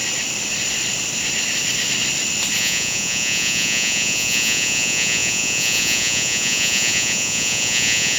Soundscapes > Nature
Near 90 Minute Loop of Katydids and Crickets (no chimes)
I attempted to do another "condo deck recording" of nighttime Katydid and Crickets sounds. This time the windchimes were put away. However, this happened to be a busy night air travel wise. The sounds of commercial jets was almost non stop! What to do? I took a "clean sounding" 6 minute clip and I made a long loop of the insect sounds. Good for chilling or falling asleep to. Recorded with a Zoom H6 Essential. Edited in AVS Audio Editor.
night, nighttime, summer